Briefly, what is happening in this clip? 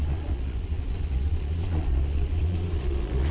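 Vehicle engine and tyre noise heard from inside the cabin while driving on a wet road: a steady low rumble.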